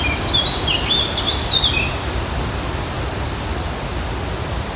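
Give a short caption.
Small songbirds singing three bursts of quick, high, twittering phrases over a faint, steady hiss of forest ambience.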